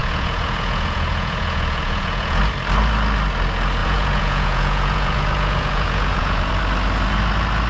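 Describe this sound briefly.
John Deere 3650's 5.9-litre six-cylinder diesel engine running steadily at low revs.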